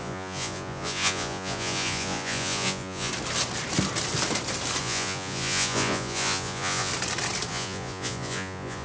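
Baking paper rustling and crinkling in irregular crackles as it is peeled off the sides and top of a huge freshly baked Taiwanese castella sponge cake.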